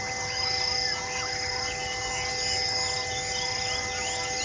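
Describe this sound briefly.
Forest ambience: a steady insect drone with many short bird chirps.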